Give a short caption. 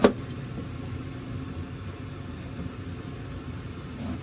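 Kitchen knife cutting through an eggplant and knocking on a plastic cutting board.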